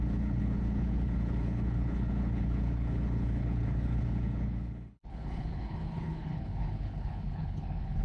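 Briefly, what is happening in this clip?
Citroën 2CV's engine running steadily under way, heard from inside the poorly insulated cabin.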